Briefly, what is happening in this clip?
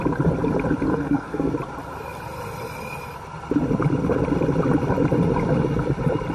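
A scuba diver breathing through a regulator underwater. A short hiss marks each inhale.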